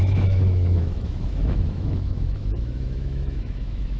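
Motorcycle engine running at low speed with a steady low hum, louder for the first second or two and then settling.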